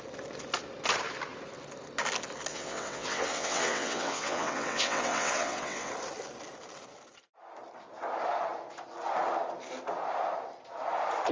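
Skateboard wheels rolling and scraping on rough pavement, with several sharp clacks from the board. The sound cuts out for a moment about seven and a half seconds in and comes back in a series of swells, and a falling sweep sounds near the end.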